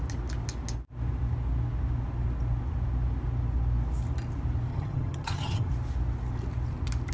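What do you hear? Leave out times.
A metal spoon beating raw eggs in a bowl: quick, rhythmic clicks of the spoon against the bowl, coming in several runs over a steady low hum.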